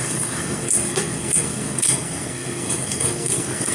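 A person chewing a mouthful of food, with four short, sharp mouth smacks in the first two seconds, the loudest about two seconds in.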